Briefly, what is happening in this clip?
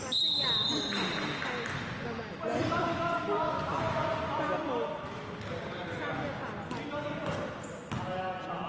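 Basketball game on a wooden gym court: the ball bouncing on the floor, sneakers giving short high squeaks, and voices in the background, all echoing in a large hall.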